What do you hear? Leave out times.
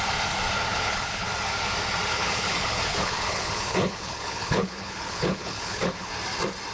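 GWR 4575-class small prairie tank locomotive No. 5541 moving slowly, with steam hissing steadily.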